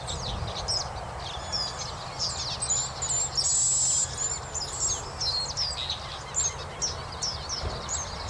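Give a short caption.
White-browed blackbirds singing: many short high chirps.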